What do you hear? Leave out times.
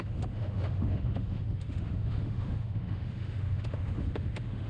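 A steady low rumble on an open fishing boat, with a few light knocks and clicks scattered through it.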